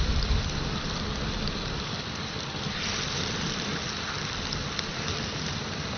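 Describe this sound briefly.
Fish pieces sizzling steadily in hot oil on a large steel tawa, the sizzle stepping up a few times as fresh pieces are laid into the oil.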